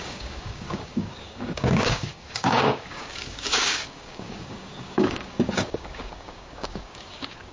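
Footsteps on a wooden deck and a plastic bucket being picked up and handled: a series of knocks and thunks, the loudest about two seconds in, with a short scraping rustle near four seconds and lighter knocks after.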